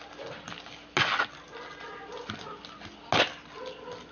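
Two sharp knocks about two seconds apart, a kitchen utensil striking hard against a cooking vessel or board as food is prepared.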